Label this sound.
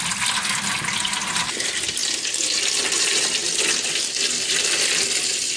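pouring and scrubbing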